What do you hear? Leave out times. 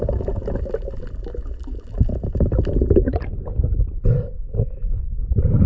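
Underwater sound of a freediver swimming, picked up by a GoPro in its housing: a constant low rumble of moving water.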